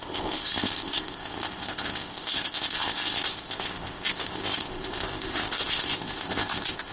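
Clear plastic stretch wrap on a cardboard box crinkling as it is cut and peeled away by hand, with many sharp crackles and snaps.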